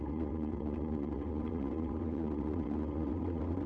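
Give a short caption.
Wind buffeting and road rattle on the built-in microphone of a handlebar-mounted mini action camera on a moving mountain bike.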